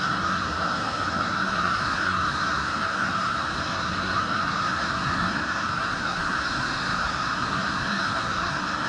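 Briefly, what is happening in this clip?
De Havilland Canada DHC-6-300 Twin Otter's Pratt & Whitney Canada PT6A-27 turboprop engines running after start.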